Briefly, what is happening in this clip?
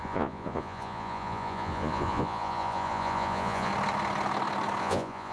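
The 2008 International 7600 plow truck's diesel engine idling steadily, heard from inside the cab.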